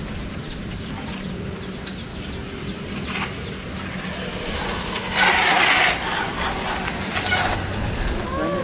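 Wind and tyre rumble from a mountain bike rolling downhill on a paved road, recorded on the rider's camera. There is a short louder noisy burst about halfway through, and a few brief rising-and-falling calls near the end.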